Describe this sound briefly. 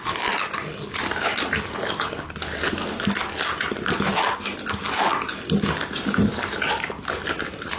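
A pit bull chewing a raw duck leg close to a microphone: wet, smacking bites with frequent irregular crunches of bone and gristle.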